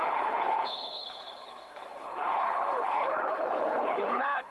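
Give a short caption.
Basketball game in a gym: indistinct voices of players and spectators calling out over a steady hubbub, with many short, sharp squeaks of sneakers on the court floor.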